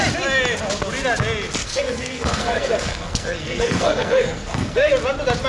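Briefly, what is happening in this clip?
Basketball bouncing now and then on an outdoor concrete court.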